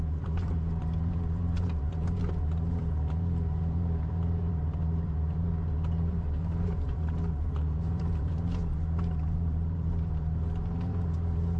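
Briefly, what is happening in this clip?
Mitsubishi Triton 4WD's engine droning steadily, heard from inside the cab, with scattered clicks and rattles from the cabin as the vehicle jolts over a rutted sand track.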